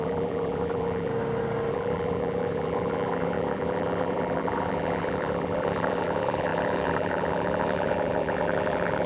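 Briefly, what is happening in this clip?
Ultralight aircraft engine and propeller droning steadily. Its pitch drifts slowly down.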